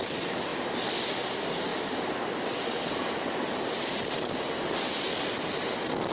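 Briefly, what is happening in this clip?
Freight train headed by Class 66 diesel locomotive 66751 running through.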